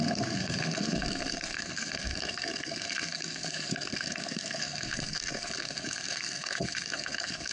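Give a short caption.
Underwater coral-reef ambience: a dense, steady crackle of countless tiny clicks.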